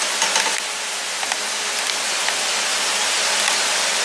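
Electric fans running: a steady whirring hiss with a faint low hum, and a few light clicks.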